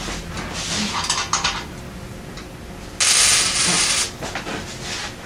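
Coins clattering in a Gray Mfg 150G payphone's coin mechanism. Light rattles and clicks come first, then a loud clatter of coins lasting about a second just past the middle.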